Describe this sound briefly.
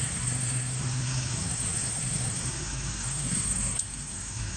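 Outdoor background.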